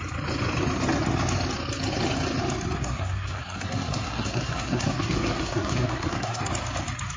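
Belarus MTZ-50 tractor's four-cylinder diesel engine running steadily with a fast light clatter, while its front loader bucket works a dirt heap.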